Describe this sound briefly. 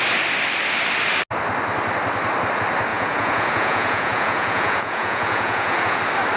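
Muddy floodwater rushing in a loud, steady torrent across a brick-paved canal apron, let through the opened canal gates.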